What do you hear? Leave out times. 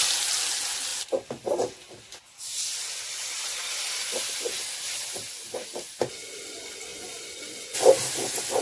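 Chopped onions dropped into hot oil in a metal kadhai, sizzling at once, with a metal ladle scraping and clicking against the pan as they are stirred.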